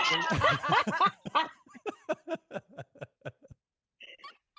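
Several people laughing together: a loud burst of overlapping laughter and exclamation at the start, then trailing off into quick rhythmic chuckles that fade out after about three and a half seconds.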